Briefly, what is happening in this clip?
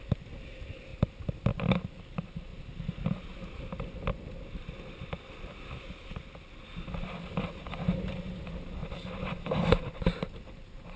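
Sailboat heeled and under way through chop: water rushing and splashing along the hull, broken by frequent sharp knocks and slaps.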